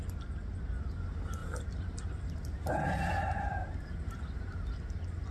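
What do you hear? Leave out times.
Flock of wild geese honking in the distance, the calls faint and overlapping.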